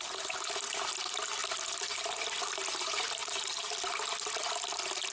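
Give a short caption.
Hot-spring water pouring steadily from the bath's inlet spout and splashing into the pool below.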